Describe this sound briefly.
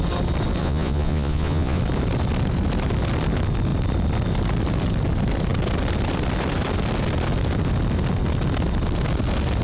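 Hexacopter's electric motors and propellers running steadily, heard through the onboard camera's microphone, with wind buffeting the mic.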